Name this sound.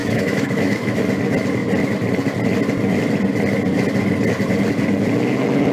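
car engine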